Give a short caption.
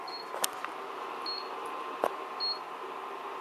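Induction cooker beeping.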